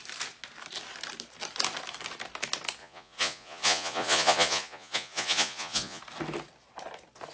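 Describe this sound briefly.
A cut Cricut Infusible Ink transfer sheet being weeded by hand.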